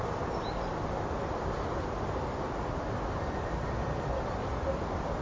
вулиця Шмідта, Костянтинівка, Донецька область, Украина - Утро над промзоной
Пение птиц и звуки производства